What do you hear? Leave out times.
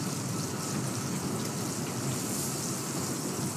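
Chicken pieces sizzling steadily in hot oil in a sauté pan as they brown skin side down, with a few light clicks of metal tongs against the pan.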